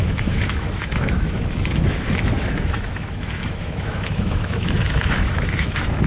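Wind buffeting the microphone: a steady low rumble with many light crackles and clicks scattered through it.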